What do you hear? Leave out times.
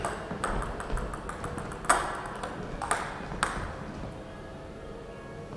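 Table tennis rallies: the ball ticks sharply and irregularly off the bats and the table.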